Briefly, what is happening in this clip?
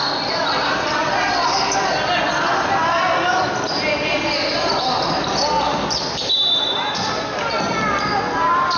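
Players and spectators shouting and calling out during a basketball game, their voices echoing in a large hall, with a basketball being dribbled on the court.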